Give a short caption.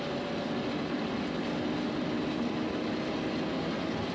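BMW F80 M3's twin-turbo straight-six accelerating hard under full throttle, heard from inside the car. The pitch rises through each gear and drops at each of about four upshifts, over steady tyre and road noise.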